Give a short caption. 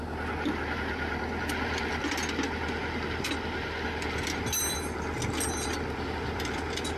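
Rice combine harvester's diesel engine idling steadily while the machine sits stuck in the mud.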